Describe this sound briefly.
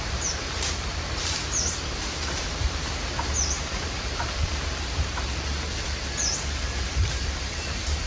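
A small bird calling in the forest.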